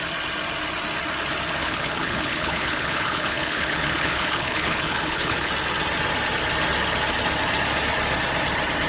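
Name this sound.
RC car motor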